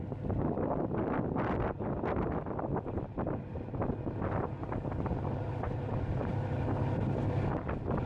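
Wind buffeting the microphone on the deck of a moving passenger boat, crackling in gusts, over the steady low hum of the boat's engine.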